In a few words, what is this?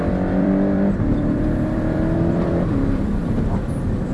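car engine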